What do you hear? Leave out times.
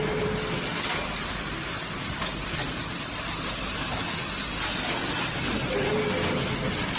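Mushroom sawdust bag filling machine running.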